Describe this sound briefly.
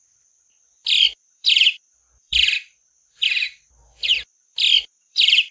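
Swallow calling.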